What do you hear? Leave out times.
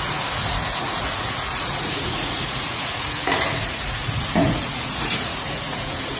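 Mooli paratha frying in oil on a nonstick tawa, sizzling steadily.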